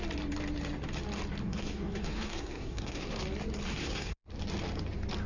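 Clear plastic parts bag crinkling as it is handled in the hands, an irregular crackle throughout that cuts out for an instant about four seconds in.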